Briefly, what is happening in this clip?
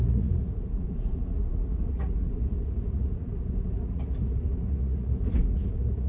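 The Caterpillar C13 ACERT diesel of a 2009 NABI 416.15 transit bus, heard from the rear of the cabin.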